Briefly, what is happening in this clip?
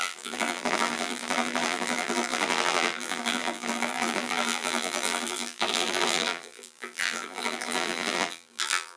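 A hand file scraping along a wooden axe handle held in a vise, in quick back-and-forth strokes, with a few short pauses between bouts.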